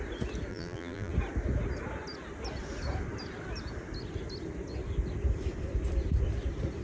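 Small birds chirping in the background, a run of short high chirps in the middle, over a low, uneven rumbling noise.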